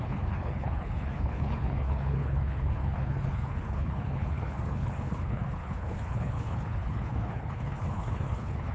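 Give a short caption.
Steady low outdoor rumble with no goose honks.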